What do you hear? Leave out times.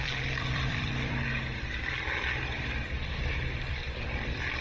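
Piston-engined propeller aircraft droning overhead, the engine note sliding slowly in pitch as they pass, over a steady low rumble.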